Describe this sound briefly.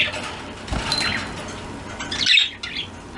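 A small flock of pet budgerigars chirping and trilling: many short, sharp, high calls from several birds, scattered irregularly and now and then coming in quick clusters.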